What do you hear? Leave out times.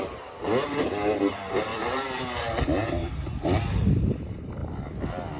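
Dirt bike engine being ridden hard: it revs up and drops back again and again as the rider works the throttle and shifts.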